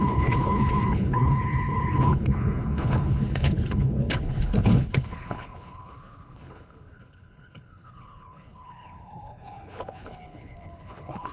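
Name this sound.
siren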